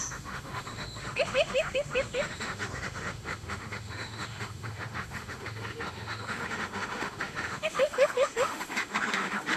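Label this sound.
duck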